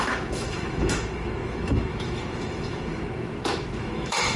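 Scattered knocks and clicks of a carton of goat milk being handled at a kitchen counter: a dull thump about two seconds in and a sharp click near the end, the loudest.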